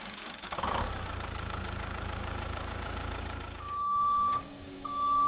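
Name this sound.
tractor engine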